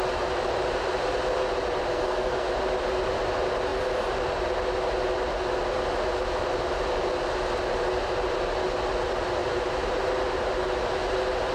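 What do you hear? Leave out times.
Steady machinery drone from the ferry Mega Smeralda, two steady hum tones, over a constant rushing of wind and water heard from the open deck while the ship is under way.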